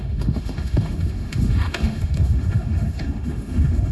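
Horse cantering on sand arena footing, its hoofbeats coming in a running rhythm, with a sharp click about a second in.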